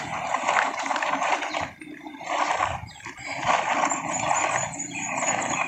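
Plastic toy dump truck pulled on a string over loose gravel, its wheels and body crunching and rattling on the stones in uneven swells, with short lulls about two and three seconds in.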